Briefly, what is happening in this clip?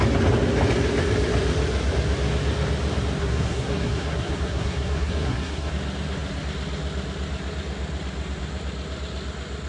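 Diesel locomotive and its train passing and moving away, the engine's low pulsing rumble fading steadily.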